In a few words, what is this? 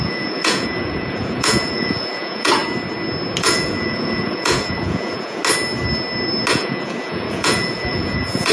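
metronome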